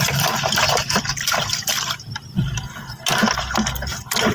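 Shallow water splashing and sloshing in irregular bursts, busiest in the first two seconds, with one sharp splash a little past three seconds in.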